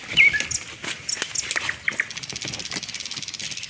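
Leaves and twigs rustling and crackling as a hand pushes through forest undergrowth. Two short sharp bird chirps sound near the start. From about halfway a high, rapid, even pulsing trill sets in.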